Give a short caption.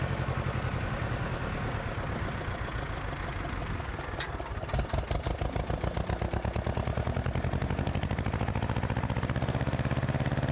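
Ursus C-335 tractor's diesel engine running under load pulling a disc harrow.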